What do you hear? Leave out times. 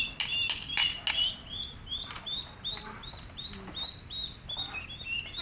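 Several sharp metallic taps of hammer on chisel, cutting old mortar out of a stone wall.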